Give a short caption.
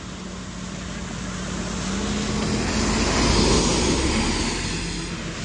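Hino box truck approaching and passing on a wet road.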